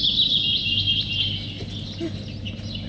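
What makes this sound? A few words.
bird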